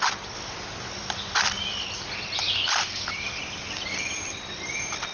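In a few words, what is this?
torch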